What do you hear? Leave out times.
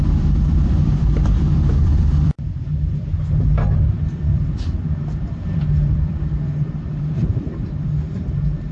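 Steady low hum of a ship's machinery running, with a few sharp knocks.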